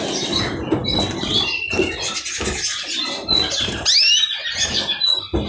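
Canaries chirping in short, thin, high calls, with one louder swooping call about four seconds in. Under it are soft rustles and light knocks from a woven nest being moved about in a cage.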